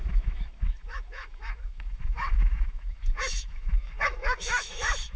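A dog barking repeatedly, in quick runs of short barks, as it chases the downhill mountain biker and almost catches him, over a steady low wind rumble on the helmet-camera microphone.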